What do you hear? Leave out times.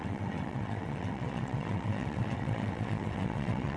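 MLW RS-18u diesel-electric locomotive rolling slowly across a road crossing: a steady low diesel engine sound mixed with wheel-on-rail noise.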